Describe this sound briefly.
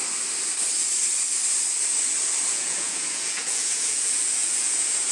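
Carpet-cleaning extraction wand running over carpet: a steady rush of suction and spray.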